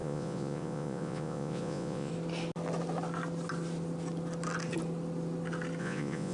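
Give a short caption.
A low steady hum with a fainter higher tone above it.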